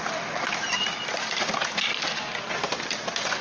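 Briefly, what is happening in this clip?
Skatepark ambience: skateboards rolling on concrete, with frequent sharp clacks and knocks of boards landing and hitting the ground.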